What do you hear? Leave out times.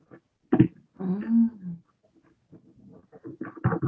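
Soundtrack of a phone video of a distant coal-mine blast, played back over a video call.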